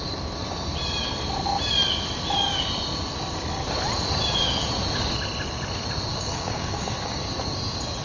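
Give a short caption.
Outdoor ambience of a steady high-pitched insect drone, with short bright chirps repeated in clusters and a few sharp clicks.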